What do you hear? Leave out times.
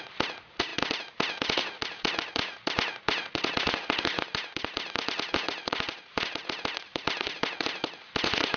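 Epic Fireworks Crazy Crickets ground firework burning, giving off a rapid, dense gold crackle over a hiss that keeps going, with a few short lulls.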